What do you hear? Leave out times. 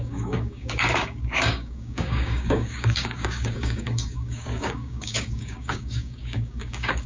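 Pen writing on journal paper.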